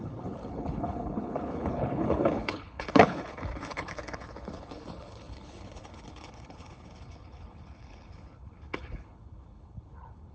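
Skateboard wheels rolling over rough, pebbly asphalt, the rumble growing louder as the board comes closer, with a sharp loud clack about three seconds in. The rumble then fades as it rolls away, with one short click near the end.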